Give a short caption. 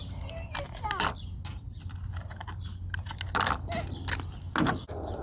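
Small plastic clicks and rattles as the metal body clips are pulled and the hard plastic body is lifted off a small RC crawler's chassis: a few sharp clicks.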